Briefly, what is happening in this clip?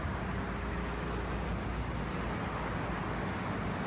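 Steady road traffic noise, with the low hum of passing car engines rising and fading.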